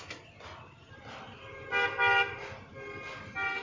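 Vehicle horn honking twice in passing traffic: a longer toot about two seconds in and a shorter one near the end, over street noise.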